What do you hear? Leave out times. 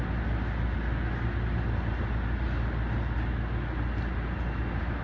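Osaka Subway 25 series train running at speed, heard from inside the car: a steady, even rumble of wheels on rail.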